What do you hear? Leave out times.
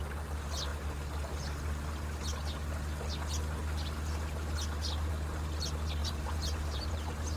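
Water pouring and trickling in a flooded rice paddy, with many short high bird chirps. Underneath runs a steady, loud low engine hum.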